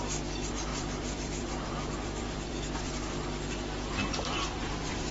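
Pinches of salt sprinkled onto the skin of a raw whole chicken: a faint scratchy pattering over a low steady hum, with a couple of light taps near the end.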